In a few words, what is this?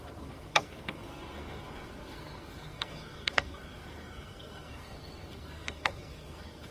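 wood knocks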